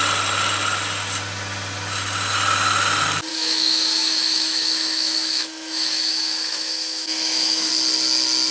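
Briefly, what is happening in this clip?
Wood lathe running while a gouge cuts a spinning wooden blank: a steady motor hum under the hiss and rasp of the tool shaving the wood.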